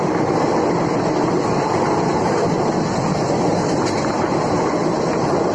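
Moving train heard from an open doorway: the steady rumble and rush of wheels running on the rails, with a sharp click about three and a half seconds in.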